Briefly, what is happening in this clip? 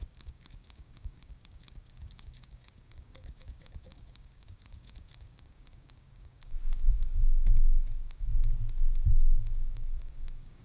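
Barber's scissors and thinning shears snipped rapidly and without a break close to the microphone: a dense run of crisp metallic snips.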